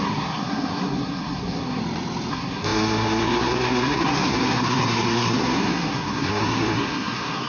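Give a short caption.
Diesel engine of a JCB backhoe loader running as it digs and loads earth into a dump truck, the engine note rising and falling with the load. The sound jumps abruptly in level several times.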